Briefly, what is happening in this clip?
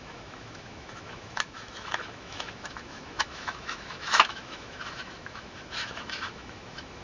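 Paper and cardstock being handled and folded into accordion pleats: scattered light rustles and clicks.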